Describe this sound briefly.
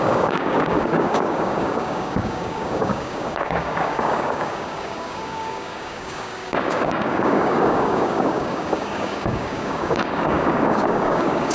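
Aerial firework shells bursting: a run of sharp booms at irregular intervals, with rumbling echoes and crackle between them.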